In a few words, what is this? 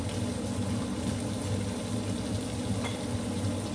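frying pan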